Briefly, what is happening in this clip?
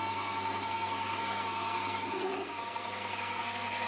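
Metal lathe starting up.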